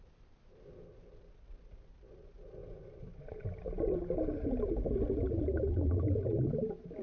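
Muffled underwater water noise picked up by a camera held below the surface of a river: a low rushing and bubbling that swells louder a little before halfway through, crackles for a few seconds, then drops back.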